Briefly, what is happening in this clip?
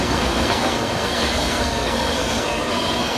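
A long string of railroad tank cars rolling past close by: a steady rumble of steel wheels on rail, with repeated clicking and knocking as the wheels pass over the rail joints.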